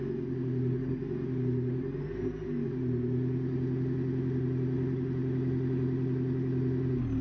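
Toyota Harrier hybrid's 2.5-litre four-cylinder engine held at raised revs, heard at the tailpipes of an aftermarket Noblesse quad-tip muffler: a steady, deep exhaust tone with a little low bass. The revs waver briefly about two seconds in and drop away near the end.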